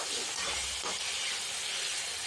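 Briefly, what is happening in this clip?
Raw minced meat (keema) sizzling in oil with fried onions in a non-stick kadai, a steady hiss, while a spatula stirs and breaks it up, knocking and scraping against the pan.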